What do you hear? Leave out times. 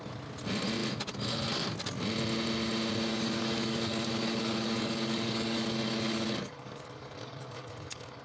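Belt-driven coil-winding machine running, winding copper wire onto a transformer bobbin, with a steady mechanical whirr.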